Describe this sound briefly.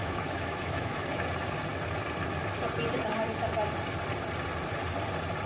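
Steady hiss of barbecue chicken simmering in a frying pan, over a low steady hum.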